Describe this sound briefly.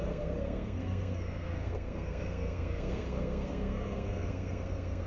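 Adventure motorcycle riding steadily along a gravel road: the engine runs with small rises and falls in pitch, under wind and tyre noise.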